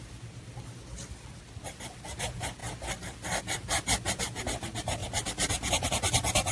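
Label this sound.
pen on paper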